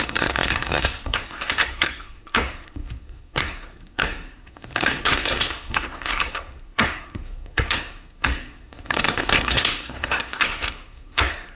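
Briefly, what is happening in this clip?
A deck of tarot cards being shuffled by hand, in several bursts of quick clattering card noise with single card clicks between them.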